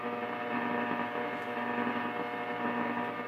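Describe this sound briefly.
A 1934 RCA 128 tube radio's speaker humming steadily while it is tuned across the shortwave band without bringing in a station.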